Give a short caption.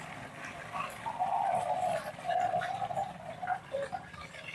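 Milk pouring in a thick stream from a steel milk churn through a steel strainer into a large aluminium cooking pot.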